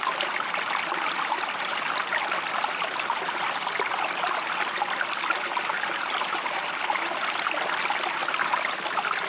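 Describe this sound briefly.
Flowing water running steadily, an even rush with fine splashing and trickling.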